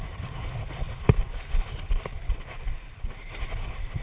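Wind buffeting the microphone on a small boat in choppy sea, with one sharp knock about a second in and a few lighter knocks later.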